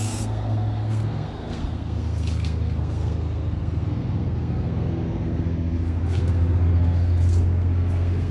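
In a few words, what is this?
spray can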